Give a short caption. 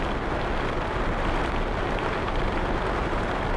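Wind buffeting the microphone over the rumble of a bicycle's tyres rolling fast down a gravel track: a loud, steady roar.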